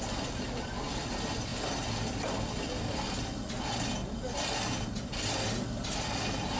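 The chained gate of an elephant transport crate being pulled open: metal creaking, scraping and rattling, with a sharp clink about two and a half seconds in and louder scraping in the second half.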